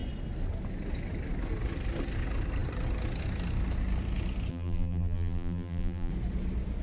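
Steady low outdoor rumble with a light hiss above it, with no distinct events.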